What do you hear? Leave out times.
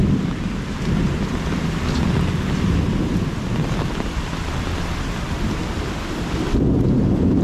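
Steady rain with thunder rolling in long swells of low rumble.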